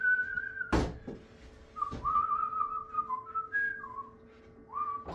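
A person whistling a meandering tune, one clear note at a time, with a loud knock about a second in and a softer one a second later.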